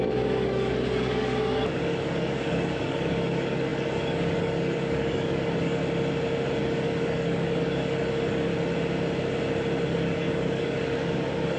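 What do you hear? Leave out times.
Bobcat compact track loader's diesel engine running under throttle.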